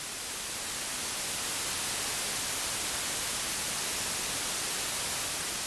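Steady hiss of static, like white noise, brightest in the high end and swelling up over the first second before holding level.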